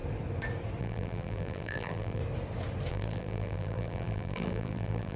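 Sauce cooking in a frying pan on a gas stove with a steady hiss, broken by three light clinks of a kitchen utensil. The last clink, near the end, is the loudest and has a dull knock to it.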